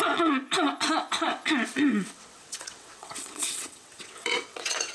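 A woman's closed-mouth vocal sounds, a quick run of short hums rising and falling in pitch for about two seconds as she tastes a mouthful of bibimbap. Then quieter chewing, with a couple of sharp clicks near the end.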